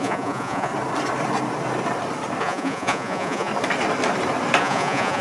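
Model railway coaches rolling over points: a steady, faint running noise with irregular clicks as the six-wheeler's metal wheels cross the rail joints and frogs, with two sharper clicks, one past the middle and one about four and a half seconds in.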